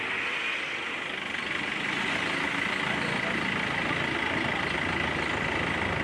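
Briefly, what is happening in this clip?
Pickup truck engine idling, a loud steady noise with a thin high whine running over it.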